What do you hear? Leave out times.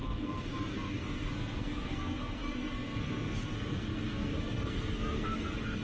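Glider variometer beeping rapidly, its pitch sliding down, holding.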